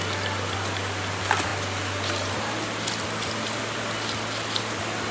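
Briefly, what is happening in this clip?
Shallow stream running over a pebble bed, a steady rush of water, with a few light clicks of pebbles knocked together as hands dig in the wet gravel.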